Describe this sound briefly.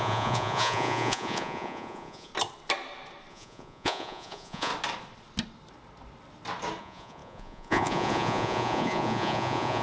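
Commercial planetary stand mixer running with a steady motor hum as it churns flour and dough in its steel bowl.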